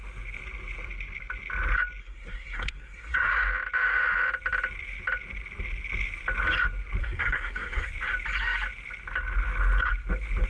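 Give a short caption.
Water rushing and splashing past the hull of an RS600 sailing dinghy under way at speed, with wind buffeting the microphone as a heavy rumble. Irregular knocks and slaps of waves against the hull come through throughout.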